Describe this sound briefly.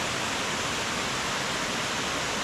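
Waterfall: many streams falling down a rock face into a river below, a steady rushing hiss.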